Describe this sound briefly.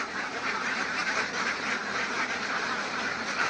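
A large flock of caged laying ducks quacking continuously, many calls overlapping at once.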